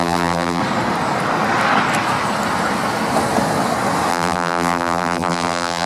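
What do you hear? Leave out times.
Steady distant road traffic noise, a continuous rumbling hiss, broken by brief silences where short clips are cut together.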